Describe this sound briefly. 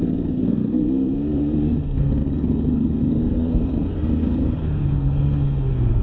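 KTM 300 EXC single-cylinder two-stroke enduro engine under riding load, its pitch climbing under throttle and dropping back again and again as the bike is ridden along a dirt singletrack.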